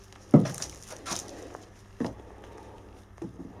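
Handling noise from rubber resistance band loops and cotton work gloves as the bands are fitted over the handles of a hand gripper: a few short rustles and slaps, the loudest about half a second in.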